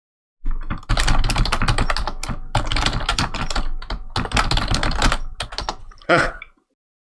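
Rapid typing on a computer keyboard, a dense run of keystrokes lasting about five seconds after a second of dead silence. A man says 'huh' near the end.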